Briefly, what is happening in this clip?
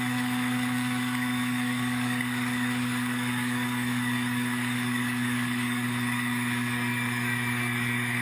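Electric motor and propeller of an E-flite T-34 Mentor RC plane in flight, heard from a camera mounted on the plane.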